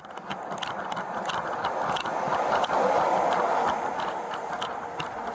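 Footsteps and equipment on a body-worn camera clicking and rattling, two to three times a second, over a steady noise that grows louder about halfway through.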